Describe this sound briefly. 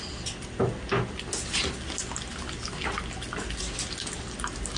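Dachshund eating from a dish.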